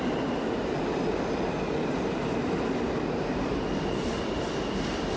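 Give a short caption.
R46 subway train running on the track, a loud rumble with the high squeal of steel wheels on rail.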